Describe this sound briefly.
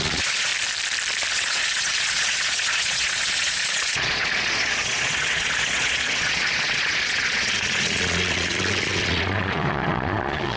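Seasoned, pre-boiled chicken pieces frying in hot oil in a pan, giving a loud, steady sizzle and crackle.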